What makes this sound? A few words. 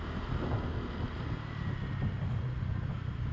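scooter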